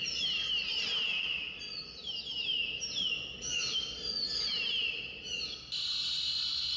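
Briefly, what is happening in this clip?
Recorded bird calls played back from a museum nature display: a quick run of repeated descending chirps.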